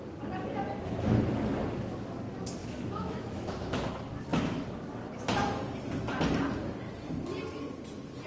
Couloir du Bâtiment, collège de Saint-Estève, Pyrénées-Orientales, France - Ambiance de couloir 1er étage, cours d'espagnol
Preneur de son : Anthony
17 March 2011, ~16:00